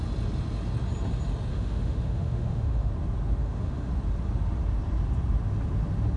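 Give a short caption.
Steady low rumble of a car's engine and tyres heard from inside the cabin while rolling slowly in freeway traffic.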